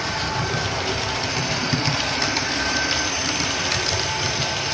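Model electric locomotive pulling a train of passenger coaches past on the layout track: a steady running noise of the motor and metal wheels on the rails.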